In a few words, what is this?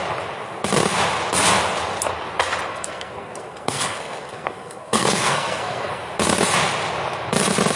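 fireworks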